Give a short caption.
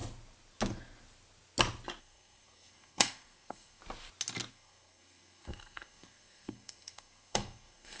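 Plastic LEGO bricks being tapped, pressed and clicked together with a hand-held tool on a tabletop.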